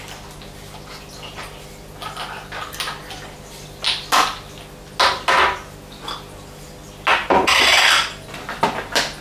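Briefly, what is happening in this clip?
Scattered clicks and clinks as parts of a Hario mini hand grinder, its crank handle among them, and a plastic measuring scoop are handled and set down on a table. Several stretches of rustling as a coffee bean bag is picked up and opened.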